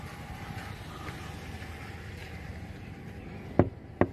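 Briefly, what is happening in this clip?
Three quick, sharp knocks, as on a pickup truck's side window.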